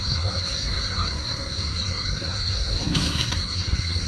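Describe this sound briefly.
Crickets trilling steadily as a constant high, pulsing chorus, over a low background hum.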